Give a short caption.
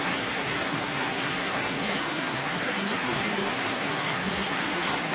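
Ceccato Aquarama Stargate S7 rollover car wash running over a car, giving a loud, steady rushing noise.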